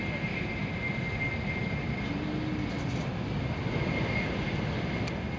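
Shinkansen bullet train running at high speed, heard from inside the passenger car: a steady rumble and rush of running noise with a faint steady high whine.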